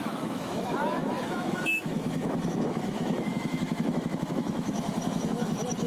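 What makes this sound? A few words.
motorcycle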